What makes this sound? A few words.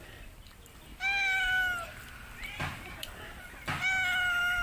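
cat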